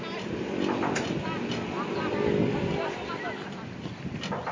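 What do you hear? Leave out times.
Indistinct shouting from players and people at the pitchside during a youth football match, no clear words, with a few sharp knocks.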